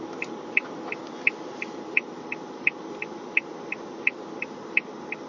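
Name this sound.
turn signal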